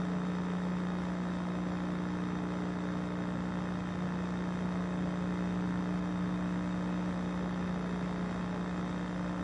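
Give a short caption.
A steady, unchanging hum with a low, even drone and a fainter tone above it, the kind of noise a machine or electrical system makes in a room.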